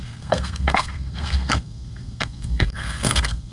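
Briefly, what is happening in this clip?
Close-up paper-crafting handling sounds: paper pieces and a plastic-sleeved sticker pack being picked up and moved, rustling and crinkling, with small taps and clicks from metal tweezers.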